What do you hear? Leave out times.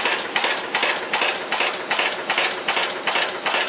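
RA-15S cold heading machine (screw former) running at production speed.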